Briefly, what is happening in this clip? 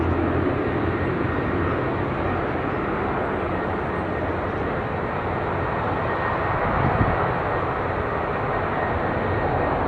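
Twin-engine jet airliner's engines at takeoff power during the takeoff roll.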